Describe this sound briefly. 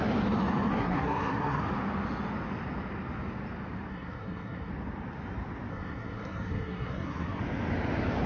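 Road traffic passing on a wide road: cars driving by one after another, their tyre and engine noise swelling and fading.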